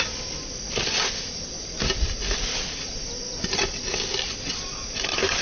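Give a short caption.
A hoe chopping into weedy ground.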